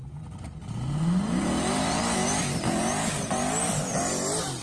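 Drag race car accelerating hard at full throttle. The engine note climbs about a second in, then dips and rises again several times as it pulls, with a high whine riding along. It cuts off suddenly near the end.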